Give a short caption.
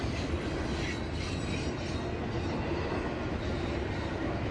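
Double-stack container train of freight well cars rolling past at close range, its steel wheels running on the rails with a steady, loud rumble.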